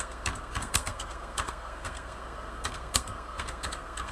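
Computer keyboard being typed on: an irregular run of key clicks as a search query is entered, over a steady low hum.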